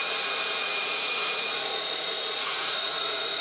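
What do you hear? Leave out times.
Falberg portable band saw running with its electric motor while the blade cuts a curve down through a thick timber beam.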